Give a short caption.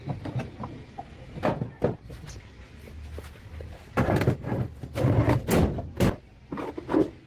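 Wooden knocks and clunks from a homemade wooden tool box being handled as its cantilever trays are swung open. A few light clicks come early.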